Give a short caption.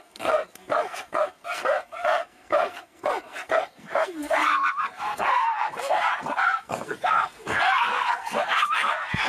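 Several gorillas calling during a fight.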